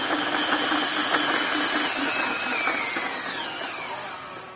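Makita cordless drill running a hand-crank meat mincer at full speed with the grinder nearly empty, then slowing with a falling whine and winding down near the end.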